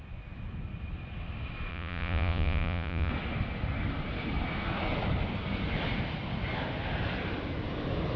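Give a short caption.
Airbus A330 twin-jet airliner's engines at take-off power as it lifts off and climbs away.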